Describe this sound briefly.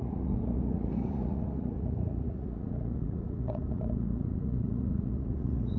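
Steady low rumble of a ride through street traffic among motor scooters and cars, engine and road noise together.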